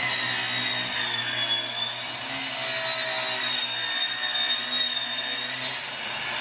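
Craftsman sliding miter saw running and cutting through a plywood sheet: a steady high motor whine over the rasp of the blade in the wood as it is drawn along the cut.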